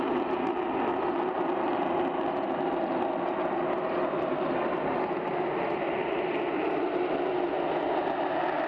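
F-35A's single Pratt & Whitney F135 jet engine running at low power as the fighter taxis: a loud, steady jet drone.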